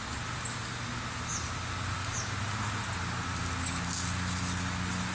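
Short, high-pitched bird chirps, repeated about once a second over a low steady rumble.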